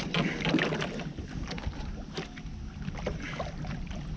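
Small waves slapping and lapping against a boat hull, with wind rumbling on the microphone and many short knocks and slaps.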